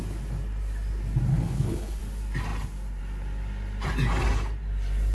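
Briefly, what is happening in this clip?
A foaling mare lying in straw, breathing hard with low grunts as she strains and shifts in the rustling bedding.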